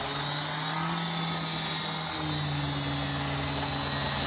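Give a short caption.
Quarter-sheet palm sander with a fabric pad running steadily while pressed flat on a pane of glass, vibrating the glass to settle it into its bed of glazing putty in a wooden window sash.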